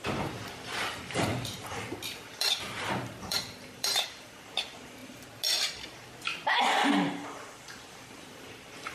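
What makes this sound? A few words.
spoon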